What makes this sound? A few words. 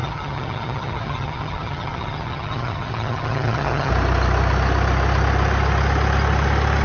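truck engine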